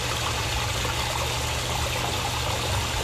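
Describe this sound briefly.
Water from a small stone waterfall trickling and splashing steadily into a koi pond, with a steady low hum underneath.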